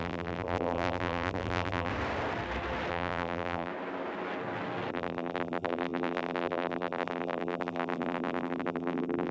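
Warplane engines droning in a dense, noisy din, with sharp bangs about a half, one and a half and two and a half seconds in. A heavy low rumble drops away about three and a half seconds in.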